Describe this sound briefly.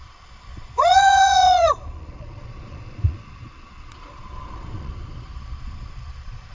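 Wind buffeting the microphone of a body-mounted camera.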